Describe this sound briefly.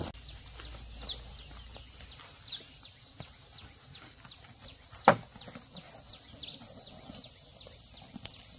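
Steady high-pitched chirring of insects.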